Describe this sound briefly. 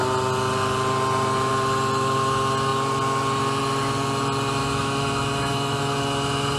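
Simson single-cylinder two-stroke moped engine running flat out at steady high revs.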